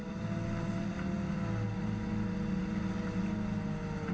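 Caterpillar off-highway dump truck's diesel engine running as the truck drives, heard from its hood: a steady low drone whose pitch eases down a little after the middle.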